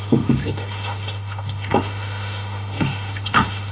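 Short wet clicks and smacks of people eating rice and curry with their hands, about five of them with the loudest near the end, over a steady low hum.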